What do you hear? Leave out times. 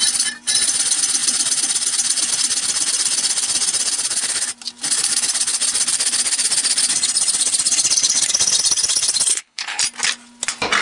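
Fast-forwarded bench work on an aluminium strip held in a bench vise.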